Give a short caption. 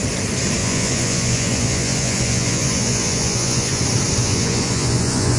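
Steady rushing of a fast river's water tumbling through shallow white-water rapids.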